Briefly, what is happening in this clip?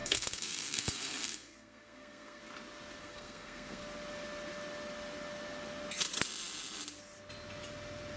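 MIG welder arc crackling as steel box section is welded: two short welds.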